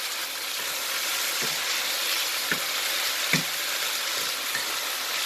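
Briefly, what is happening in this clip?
Diced pork, onion and tomato sizzling steadily in a hot frying pan while a wooden spatula stirs them.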